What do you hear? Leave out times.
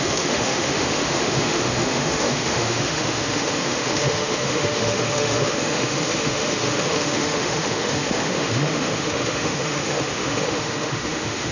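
Heavy rain falling steadily on the paved street and sidewalk, an even hiss of a downpour.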